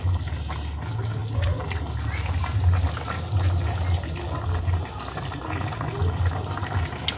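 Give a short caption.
Chicken soup boiling in a wok over a wood fire, a steady bubbling over a low, uneven rumble.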